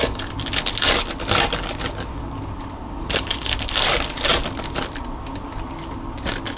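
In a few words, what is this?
card pack wrapper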